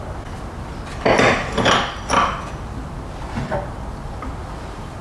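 Crockery and plant pots being set down on a wooden shelf: a sharp knock about a second in, then a couple of lighter clinks, a faint tap, and another knock near the end.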